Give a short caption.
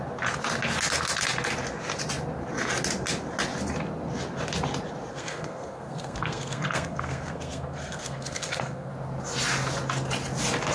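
Thin pages of a thick hardcover Believer's Bible Commentary being turned and leafed through by hand.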